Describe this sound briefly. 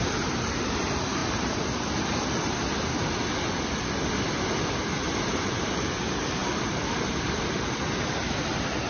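Waterfall plunging through a narrow rock gorge.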